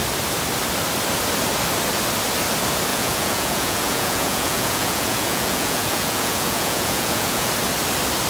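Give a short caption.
Steady rushing of a river in flood: fast, turbulent, silt-laden water churning in standing waves and pouring over an embankment edge.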